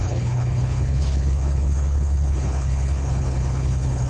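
Scania OmniLink CL94UB city bus's engine heard from inside the cabin: a steady low drone as the bus drives along. Its note shifts right at the start.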